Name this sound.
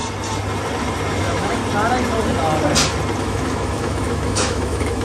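lathe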